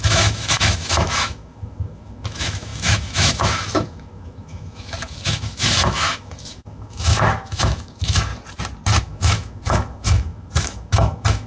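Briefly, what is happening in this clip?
Kitchen knife slicing and dicing a peeled onion on a wooden cutting board: runs of quick knocks as the blade cuts through and strikes the board, broken by short pauses.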